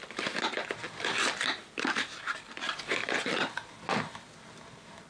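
Folded paper packaging rustling and crinkling as hands handle it, a run of irregular rustles that stops about a second before the end.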